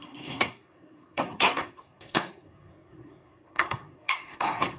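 Pressure cooker lid lifted off, then a steel spoon clinking and scraping against the inside of the metal cooker as thick rice kheer is stirred, in three short bursts of clatter with quiet gaps between.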